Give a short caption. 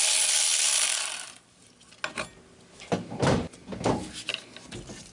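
Hand work on a diesel engine's wiring harness: scattered clicks, clinks and knocks of tools and parts being handled.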